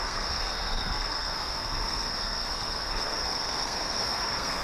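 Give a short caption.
Steady high-pitched chorus of insects calling together without a break, over a soft outdoor hiss that changes abruptly a few times.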